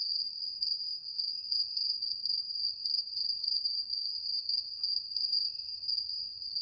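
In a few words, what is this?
insect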